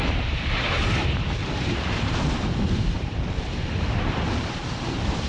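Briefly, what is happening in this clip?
Strong, gusty wind buffeting the microphone over the rush and splash of water along a Laser dinghy's hull as it sails fast on a reach.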